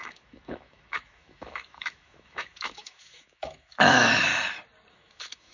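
Gulping a drink from a can, a string of small swallowing clicks, then about four seconds in a loud, breathy, voiced exhale as the drinker comes up for air.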